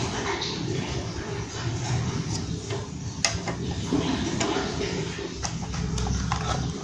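Plastic model-kit parts being handled in a cardboard box: soft rustling with irregular sharp clicks of hard plastic, several of them in the second half.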